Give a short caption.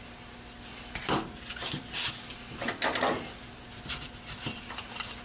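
Small tools and metal parts being handled on a workbench: scattered clinks and knocks.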